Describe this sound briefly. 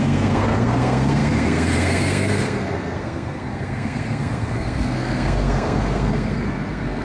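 Motor vehicle traffic: an engine hum with tyre noise that swells gradually.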